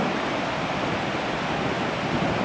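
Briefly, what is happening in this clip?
Ocean surf breaking on a sandy beach: a continuous rush of waves that swells and eases a little as each line of breakers comes in.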